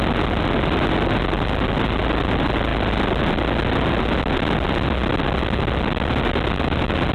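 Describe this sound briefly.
Go-kart engine running hard as the kart laps the track, heard from a camera mounted on the kart itself: a loud, steady engine noise without a break.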